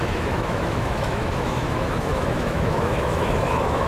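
Busy city street ambience: a steady rumble of traffic under an indistinct babble of people talking.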